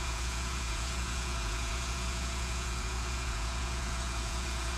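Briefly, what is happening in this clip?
Mobile trailer concrete mixer pump running steadily, its engine note even and unchanging.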